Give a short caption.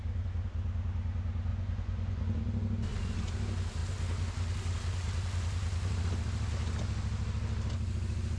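Honda Talon 1000 side-by-side's parallel-twin engine running as it drives the trail.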